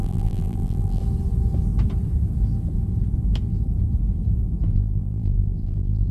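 Steady low road rumble of a car heard from inside the cabin while driving on a wet road, with a few faint ticks.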